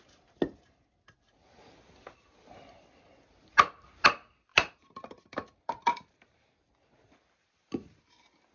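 Batoning with a large fixed-blade knife, the Worktuff Gear Grizzly: a wooden baton knocks on the blade's spine to drive it through a piece of firewood. There are about nine sharp wooden knocks, the loudest coming quickly one after another in the middle.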